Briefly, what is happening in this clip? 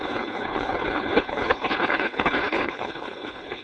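Thermite rail-welding charge burning in its crucible.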